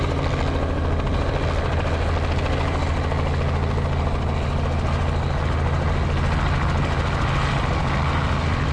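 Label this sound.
helicopter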